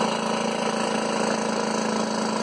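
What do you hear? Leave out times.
Scroll saw running steadily.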